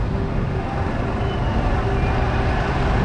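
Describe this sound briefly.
Steady low rumble of a car driving along a road: tyre, engine and wind noise at a constant level.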